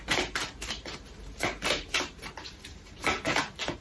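A deck of oracle cards being shuffled by hand: faint, irregular soft clicks and riffles of card edges, about three a second.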